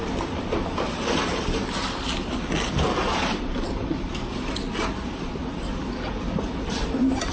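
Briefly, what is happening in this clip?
Chewing and small mouth noises of people eating a meal, with scattered soft clicks and light sounds from plates and utensils.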